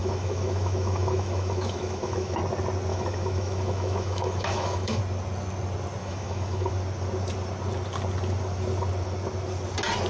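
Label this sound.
ladle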